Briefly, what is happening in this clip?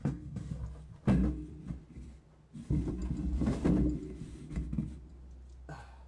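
A series of knocks and thumps over a low rumble.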